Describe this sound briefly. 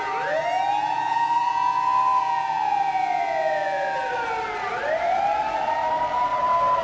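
Siren wailing in a slow rise and fall.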